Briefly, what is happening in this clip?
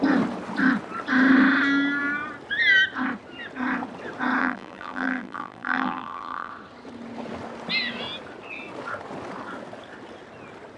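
African penguin (jackass penguin) braying.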